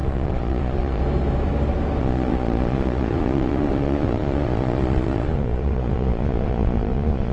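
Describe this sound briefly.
Volvo B7TL double-decker bus heard from on board while driving: its engine and drivetrain note rises in pitch several times in steps over a steady low rumble.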